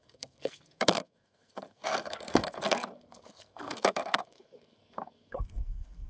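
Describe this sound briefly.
Carp slurping and splashing at the surface as they take floating bread: a scattered run of sharp sucking splashes.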